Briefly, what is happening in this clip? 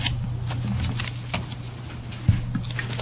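Meeting-room tone picked up by the microphone system: a steady low hum with scattered soft rustles and clicks, like papers being handled.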